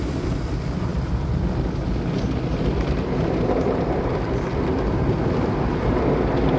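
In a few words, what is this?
car wash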